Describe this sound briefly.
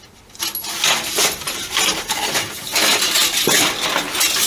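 A wrench and metal gas-line fittings clinking and knocking as the gas connector is worked at a water heater's gas control valve.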